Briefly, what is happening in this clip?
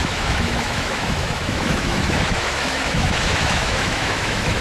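Wind buffeting the microphone in gusts over the steady rush of a fast river current.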